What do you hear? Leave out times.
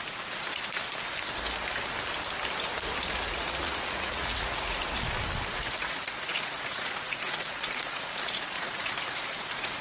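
Steady rain falling on a tiled roof, an even hiss dotted with sharp clicks of single drops striking the roof tiles.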